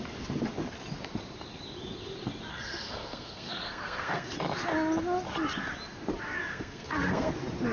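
Low, indistinct human voices on and off, with birds calling in the background.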